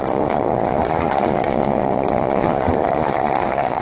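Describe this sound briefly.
Mountain bike running down a rough dirt and stone trail: tyres rolling and crunching over the ground, with scattered sharp knocks as the bike hits stones and bumps.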